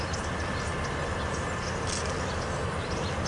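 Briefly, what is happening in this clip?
Distant Amtrak San Joaquin passenger train with a diesel locomotive running along the shore: a steady low rumble.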